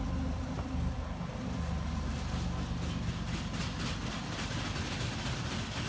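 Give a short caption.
2TE116UD twin-section diesel locomotive passing close with its engines running.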